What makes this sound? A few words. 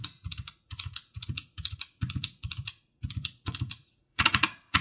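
mechanical keyboard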